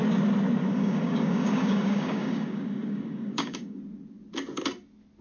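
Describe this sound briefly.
Train carriage running noise from an anime soundtrack.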